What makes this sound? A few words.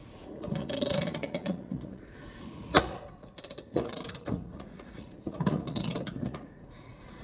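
knockout punch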